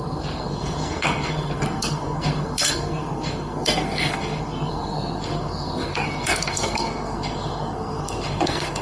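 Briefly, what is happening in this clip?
Steel ladle clinking and scraping against a steel pot and a small steel bowl as thick payasam is ladled out, in scattered, irregular clinks.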